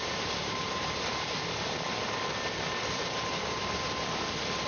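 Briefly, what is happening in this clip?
Bell UH-1 Huey-type helicopter running on the ground with its main rotor turning: a steady rotor rush and turbine whine.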